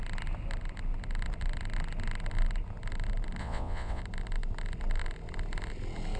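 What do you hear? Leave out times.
Car driving slowly on a dirt road: a steady, uneven low rumble of tyres and engine over the rough surface.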